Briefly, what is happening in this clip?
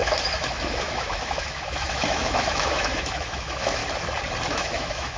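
Water trickling and lapping in an uneven wash, with scattered small ticks.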